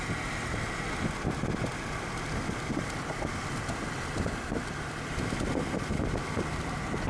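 Strong storm wind rushing over the microphone, with irregular buffeting thumps throughout. It cuts off suddenly near the end.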